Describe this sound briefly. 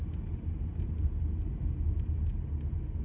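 Steady low rumble of engine and tyre noise inside a moving car's cabin. A brief thump.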